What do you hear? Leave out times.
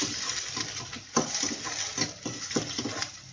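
A steel spatula scraping and knocking around a steel kadai over a steady sizzle, as shallots, green chillies and curry leaves are sautéed in hot oil.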